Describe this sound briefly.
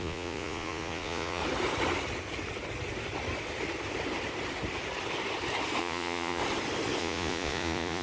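Small waves breaking and washing up on a sandy beach.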